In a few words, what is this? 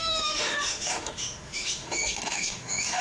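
birds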